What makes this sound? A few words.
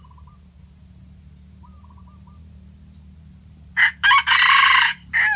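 rooster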